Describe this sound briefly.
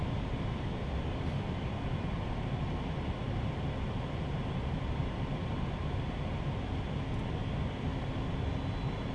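Steady cockpit noise of an Airbus A320neo on final approach: a constant low rumble of airflow and engines with a faint hum.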